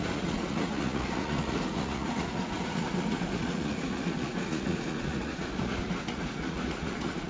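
Children's marching drum corps playing snare drums and a bass drum: a dense, unbroken stream of drum strokes.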